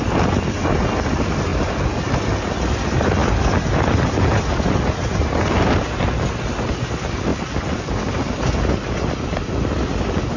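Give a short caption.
Off-road buggy driving along a dirt track.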